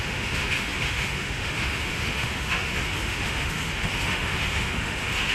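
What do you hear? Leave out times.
A long freight train's loaded open wagons and steel-coil flat wagons rolling steadily past, their wheels clattering over the rail joints.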